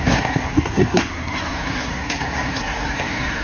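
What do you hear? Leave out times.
Jeep Wrangler engine running at low revs as it crawls through a rocky, muddy ditch.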